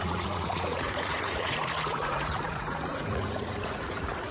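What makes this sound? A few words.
water trickle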